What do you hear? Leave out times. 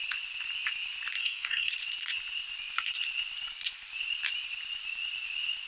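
Raccoons eating on a wooden deck railing.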